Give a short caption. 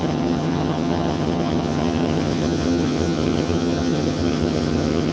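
Combine harvester running steadily at full working speed while its unloading auger pours threshed paddy into a trolley.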